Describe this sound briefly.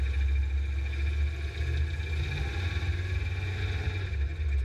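Mud-drag vehicle's engine running at idle close to the microphone, a loud steady low drone with small rises and falls in revs.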